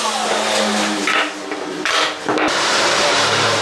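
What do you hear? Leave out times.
Angle grinder with a sanding disc winding down.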